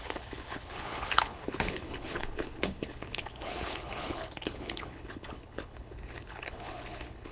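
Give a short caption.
Close-miked biting and chewing of a sushi burrito (nori-wrapped rice and fish), with many short wet clicks and smacks of the mouth.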